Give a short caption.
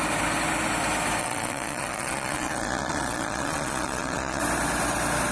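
Diesel engine of a UD Trucks tractor-trailer laden with steel rebar running at low speed as the truck moves slowly, a steady low rumble that gets gradually louder as it comes close.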